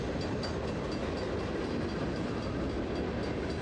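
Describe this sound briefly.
Freight train cars rolling through a grade crossing with a steady rumble of wheels on rail. A single WCH mechanical crossing bell rings rapidly and steadily over it; the other bell at the crossing has died.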